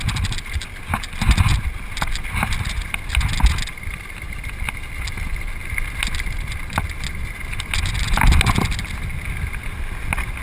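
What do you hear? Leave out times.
Rocky Mountain Flatline downhill mountain bike rolling fast down a gravel trail: tyres crunching over gravel while the chain and frame clatter in quick irregular knocks.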